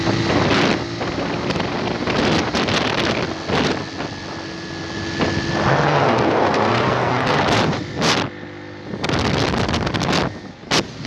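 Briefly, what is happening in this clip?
Motorcycle engine running steadily while riding, its hum climbing slowly in pitch as the bike gathers speed, mixed with wind rushing over the microphone.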